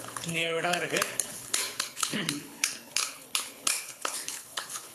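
A spoon scraping and tapping chutney out of a plastic cup: a run of sharp, irregular clicks and knocks. A short hum of voice comes about half a second in.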